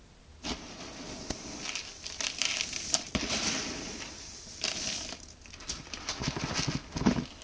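A hand digging and stirring through dry malted barley grains in a plastic bin: a crackly rustle of shifting grain that starts about half a second in and dies away near the end.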